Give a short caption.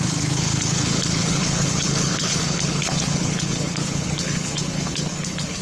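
Engine of a passing motor vehicle.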